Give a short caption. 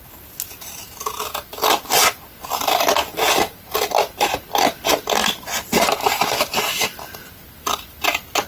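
Scissors cutting through black cardstock in a long run of short, faint snips, trimming off the excess sheet.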